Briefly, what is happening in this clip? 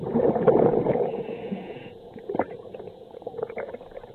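Scuba diver breathing through a regulator underwater.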